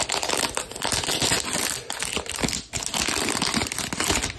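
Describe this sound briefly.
Foil wrapper of a Panini Select basketball hanger pack being torn open and peeled back by hand.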